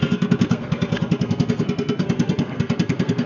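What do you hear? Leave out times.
Small engine of an outrigger fishing boat running steadily, an even, rapid putter with no change in speed.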